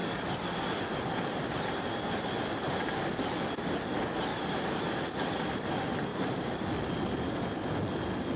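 Chevrolet 454 big-block V8 with open headers running hard in a flatbottom drag boat at speed, mixed with wind and water rush. The sound drops away abruptly shortly before the end, then comes back.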